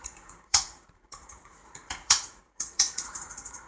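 Computer keyboard typing: irregular keystrokes with a few louder key strikes, as a short terminal command is typed and Enter is pressed several times.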